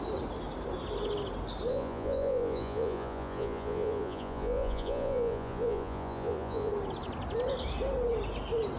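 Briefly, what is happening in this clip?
Small songbirds chirping and twittering throughout.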